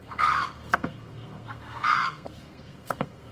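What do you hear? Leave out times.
Sharp knocks of a knife chopping on a wooden cutting board, coming irregularly.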